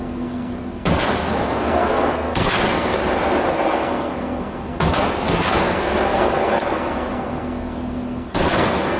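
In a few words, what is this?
handgun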